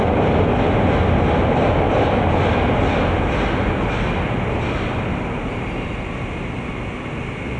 The Loop, Chicago, IL, USA - washington subway
this is a daily walk to the blue line recorded on a binaural mic. that being said it's best listened to with headphones.
28 February 2012